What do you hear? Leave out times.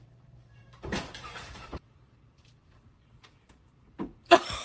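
A cat leaping about a cat tree.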